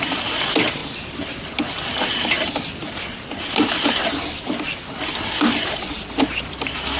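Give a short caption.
Sewer inspection camera's push cable being reeled back out of the drain line: sharp, irregularly spaced knocks and clacks, about eight of them.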